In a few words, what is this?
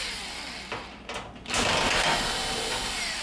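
drill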